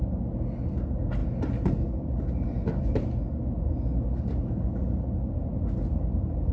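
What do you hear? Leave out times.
A person moving on foam training mats: clothing rustling, with soft irregular thuds and knocks of hands, feet and body on the mat, over a steady low room rumble.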